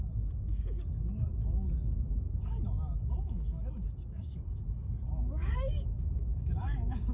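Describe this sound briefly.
Steady low rumble of a moving car heard from inside the cabin, with a few brief snatches of voices over it.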